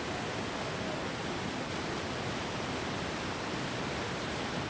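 The Manavgat Waterfall, a broad, low cascade of river water pouring over a rock ledge, giving a loud, steady, even rush of falling water.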